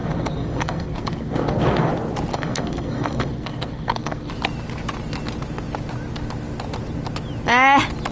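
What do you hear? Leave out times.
Two horses walking on a dirt path, their hooves clip-clopping in a loose, uneven patter.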